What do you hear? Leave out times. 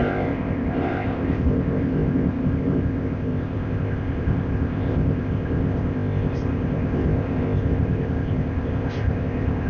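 Ride noise of a moving train heard from inside the carriage: a steady low rumble of wheels on rail, with scattered clicks over the rail joints.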